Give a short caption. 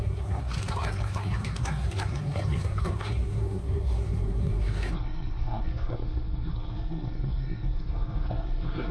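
Water running from a bathroom tap into a sink of water, with splashing and dripping as a baby monkey is washed and rinsed.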